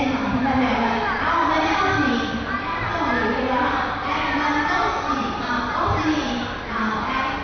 Taipei Expo Park - SoundWlak
Holiday Bazaar, Sony PCM D50 + Soundman OKM II